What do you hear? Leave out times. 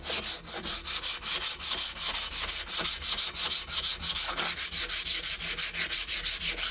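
Hand sanding of a steel spade blade: abrasive paper rubbed back and forth over the metal in quick strokes.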